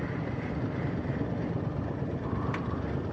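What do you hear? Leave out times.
Motorcycle engines running at low speed.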